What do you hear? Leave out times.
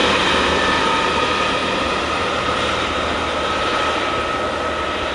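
A HOT3500 series diesel railcar passing on its rails.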